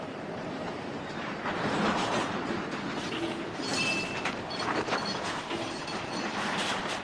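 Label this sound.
truck horn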